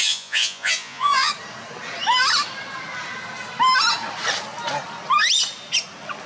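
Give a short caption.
High-pitched animal calls.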